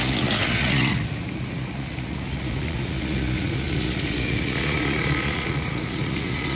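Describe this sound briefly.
Traffic on a wet road: motorcycle and car engines running and passing at low speed, a steady rumble with shifting engine hum.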